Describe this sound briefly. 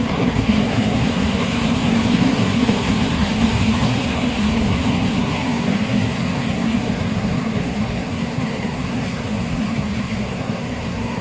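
Model trains running on the layout.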